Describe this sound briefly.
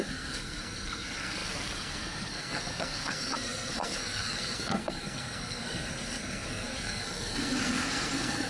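Kitchenware being handled: scattered clinks and knocks of pots, lids, plates and utensils, some with a short metallic ring.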